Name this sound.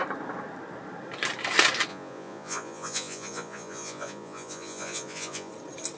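fishing reel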